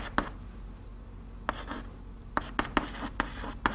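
Chalk writing on a blackboard: short scratchy strokes, a few near the start and a quicker run through the second half.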